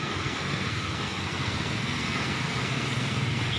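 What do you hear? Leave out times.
Floodwater rushing out through a dam's open sluice gates and churning in the channel below, a steady rushing noise mixed with wind buffeting the microphone.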